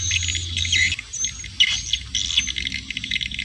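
Small birds chirping and twittering in a dense, continuous chorus, with a low hum underneath that stops about a second in.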